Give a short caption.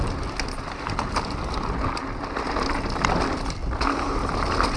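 2015 Pivot Mach 6 full-suspension mountain bike descending a dirt trail at speed: tyres rumbling over loose, rough ground, with a constant clatter of sharp clicks and knocks from the chain and frame.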